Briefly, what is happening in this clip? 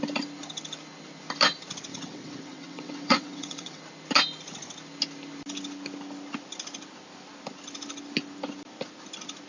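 Scattered light clicks and taps of steel plates and a ceramic platter being handled as sweets are moved between them.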